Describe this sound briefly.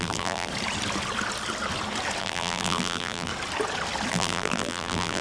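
Water trickling steadily from the blue pipe spout of a toy water tanker onto wet soil in a small planted bed.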